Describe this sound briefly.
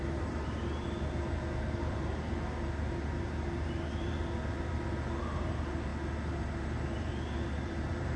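Deckel Maho DMF 300 Linear CNC machining centre running.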